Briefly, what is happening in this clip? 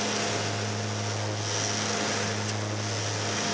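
Cabin noise of a small propeller airplane in flight.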